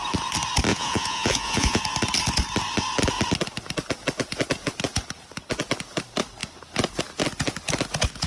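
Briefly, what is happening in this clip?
Fireworks display going off close by: a dense, rapid barrage of crackling reports and bangs from fountains, comets and aerial shells.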